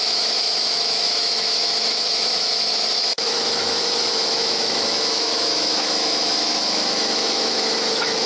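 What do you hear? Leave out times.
Multi-needle quilting machine running at high speed (rated 1500 rpm): a loud, steady mechanical running noise with a constant hum.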